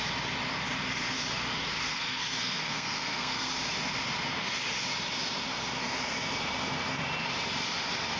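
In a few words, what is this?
helicopter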